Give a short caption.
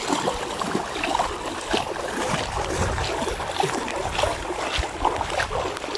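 People wading through knee-deep floodwater: irregular sloshing and small splashes with each step.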